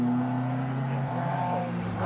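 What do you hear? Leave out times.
Classic rally car engines revving hard as the cars pass one after another. The pitch climbs and drops repeatedly with each gear change.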